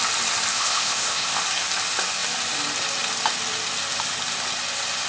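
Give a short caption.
Chopped banana stem tipped into hot coconut oil and mustard seeds in a pan, sizzling. The hiss starts suddenly as the pieces go in and holds steady, with a few small clicks.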